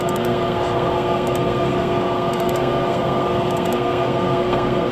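Steady equipment hum with several held tones, and small clusters of light clicks every second or so, like a computer mouse being clicked.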